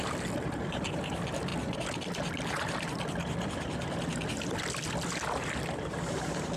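Kayak paddle strokes: water splashing and trickling off the blades and lapping along the hull, a few sharper splashes over a steady rush.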